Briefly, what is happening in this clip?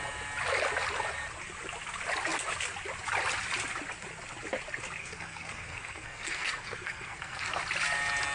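Footsteps and crackling of dry fronds and bamboo leaves as someone pushes through undergrowth beside a small stream trickling over stones. Frequent short snaps and clicks.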